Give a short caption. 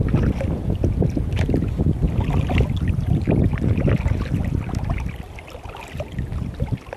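Small wind-driven waves lapping and splashing against a kayak hull, with wind buffeting the microphone.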